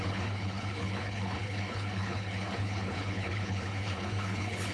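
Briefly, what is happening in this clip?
Miele front-loading washing machine's drum motor running with a steady hum as the drum tumbles the laundry at low speed. The machine is trying to balance an off-balance load before spinning.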